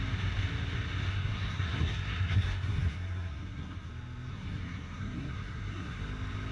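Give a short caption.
Motorcycle engine under way at low speed, its revs rising and falling again and again, heard from a helmet camera.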